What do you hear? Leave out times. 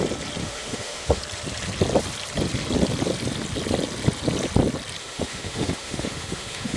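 Water pouring and splashing steadily from a small solar DC submersible pump's corrugated stainless-steel discharge hose back into the plastic tub the pump sits in, the pump running off a PV panel.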